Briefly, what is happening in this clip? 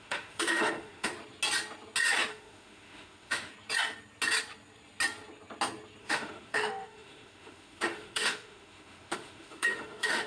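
Slotted stainless steel spatula scraping and clanking against a honeycomb-lined stainless steel wok while stir-frying.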